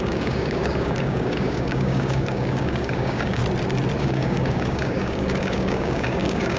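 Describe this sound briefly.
Steady low hum of a large indoor hall, with scattered faint clicks.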